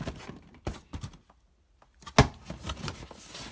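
Shoes and cardboard shoe boxes being handled and shifted: a run of small knocks and clicks, then a short pause, then one loud thunk about two and a half seconds in, followed by softer rustling.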